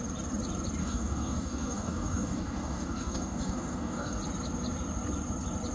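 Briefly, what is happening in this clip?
Insects chirping outdoors.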